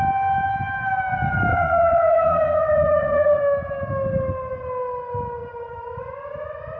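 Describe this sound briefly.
Outdoor warning siren sounding its monthly test, its wail slowly falling and rising in pitch in long cycles.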